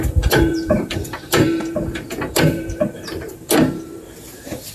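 Hydraulic trolley jack being pumped to lift the van: four knocks about a second apart, each with a brief ringing tone, as the jack takes weight off the front wheel.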